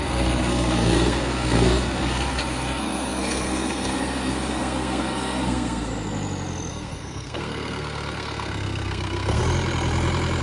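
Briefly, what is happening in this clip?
Modified Sonalika tractor's diesel engine running hard through a wheelie stunt, the revs rising and falling several times as the front end lifts and the tractor stands up on its rear wheels.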